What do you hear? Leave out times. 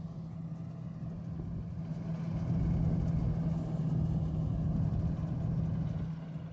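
Kartar 4000 combine harvester running steadily as it harvests soybeans, its engine and threshing machinery a continuous low hum.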